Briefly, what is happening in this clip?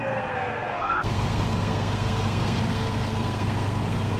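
Emergency vehicle sirens from a passing fire engine and a fire chief's SUV, several overlapping and rising and falling in pitch.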